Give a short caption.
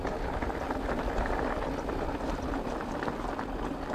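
Mountain bike rolling over a loose, rocky dirt trail: a steady crunch of tyres on gravel, with many small rattles and knocks from stones and the bike, over a low wind rumble on the microphone.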